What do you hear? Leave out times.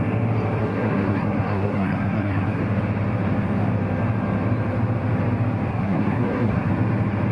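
A sightseeing boat under way: its engine runs at a steady cruising drone, mixed with the rush of water churned up in its wake.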